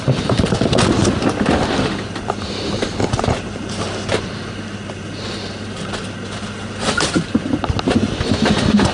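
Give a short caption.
Irregular light taps, knocks and scuffles of cats and a person moving about on a wooden floor and rugs.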